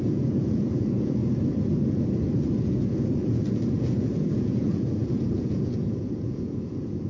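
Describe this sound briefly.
Boeing 737-800 on its landing rollout, heard in the cabin over the wing: a loud, steady, low roar from its CFM56 engines and the aircraft rolling.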